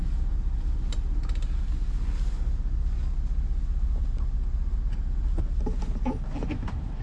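A steady low mechanical rumble of running machinery, with a few light clicks and knocks as the steering wheel is handled on its helm column.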